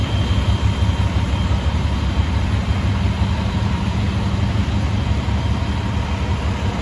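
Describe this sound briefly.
Fire engine's diesel engine idling steadily, with a faint steady whine above the hum.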